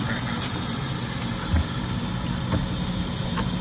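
Steady low hum of an idling engine, with a single knock a little under one and a half seconds in and a few faint clicks after it.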